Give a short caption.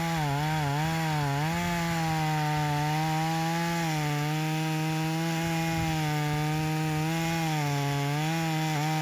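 Small 3800-model two-stroke chainsaw running at full throttle while cutting through a log, its pitch wavering as the chain bites into the wood.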